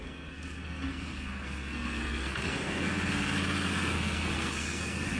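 Pickup truck engine pulling hard up a wet, slippery slope, the revs and loudness climbing, with a rising hiss from about halfway in.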